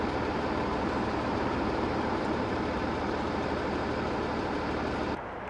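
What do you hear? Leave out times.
A vehicle engine idling steadily.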